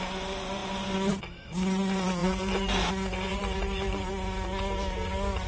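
Steady buzzing drone of a production-company logo sting, with a pitched hum under it. It cuts out briefly about a second in, comes back, and has a short burst of hiss about two and a half seconds in.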